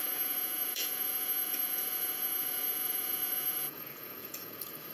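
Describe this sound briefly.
Close-up eating sounds: chewing, with scattered sharp clicks of forks on plates.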